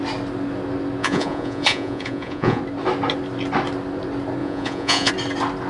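Plastic parts of a new Imarflex electric fan being handled and fitted together: a series of irregular clicks and knocks, the sharpest about one and a half seconds in.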